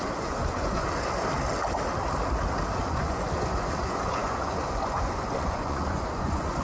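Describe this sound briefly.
Wind buffeting the microphone over sea water lapping against a concrete seawall.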